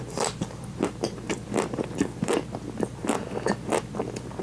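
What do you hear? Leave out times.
Close-miked biting and chewing of a frozen chocolate-coated ice cream bar with crunchy bits in its coating.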